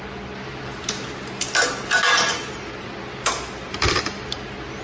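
A few sharp clicks and knocks from hands working at a small log-splitter engine while the spark plug wire is taken off, the loudest a click with a dull thud about three and a half seconds in, over a low steady hum.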